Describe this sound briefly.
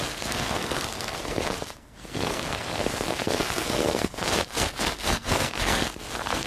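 Close-miked ASMR trigger sounds: crackly rubbing and scratching of an object right at the microphone.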